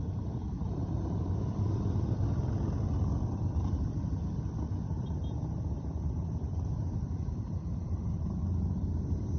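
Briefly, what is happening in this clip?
A column of many motorcycles, mostly cruiser and touring bikes, riding past with their engines running in a continuous loud rumble.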